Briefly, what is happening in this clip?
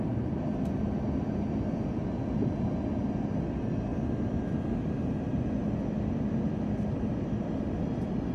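Steady cabin noise inside an Airbus A321 airliner on approach: the even drone of its jet engines and the rush of air past the fuselage, with a low hum and faint high steady whines.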